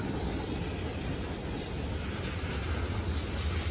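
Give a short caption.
Freight train's covered hopper cars rolling past close by: a steady, loud rumble of steel wheels on rail.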